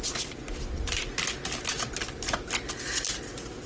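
A deck of oracle cards being shuffled by hand: a soft, irregular run of quick card clicks and flicks.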